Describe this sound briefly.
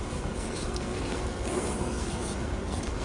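Knife cutting meat from a raw goose carcass and hands moving the carcass on a wooden cutting board: faint wet sounds of flesh with a few small sharp clicks, over a low steady hum.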